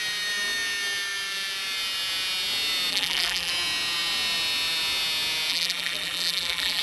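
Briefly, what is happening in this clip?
Welling universal brushed AC washing-machine motor, its field windings wired in series with the brushes for full speed, spinning at very high revs with no load.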